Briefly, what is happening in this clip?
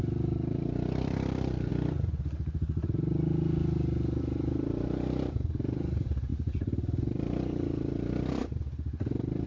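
Yamaha Grizzly 700 ATV's single-cylinder engine running under way, its note rising and falling with the throttle and easing off briefly several times.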